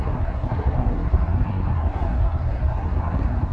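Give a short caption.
A Yamaha Ténéré 700's parallel-twin engine running steadily as the bike rides a rough trail.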